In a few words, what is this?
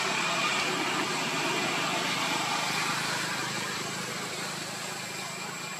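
vehicle engine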